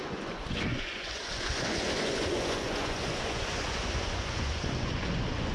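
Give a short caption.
Wind buffeting the microphone over a steady rush of water waves.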